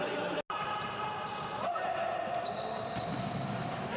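Live sound of a futsal game on a hardwood court in a large, echoing hall: the ball being kicked and bouncing, with players calling out. The sound drops out for an instant about half a second in.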